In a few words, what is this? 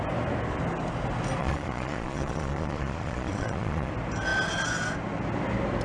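traffic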